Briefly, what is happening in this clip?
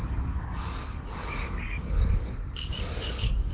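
Fixed-spool carp reel being wound while playing a hooked carp to the net, its mechanism clicking irregularly over a steady low rumble.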